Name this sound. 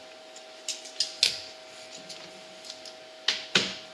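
exhaust spring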